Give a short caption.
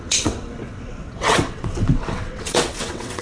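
A cardboard sports-card box and its plastic wrapping being opened by hand: crinkling and tearing, with sharp snaps and clicks scattered through.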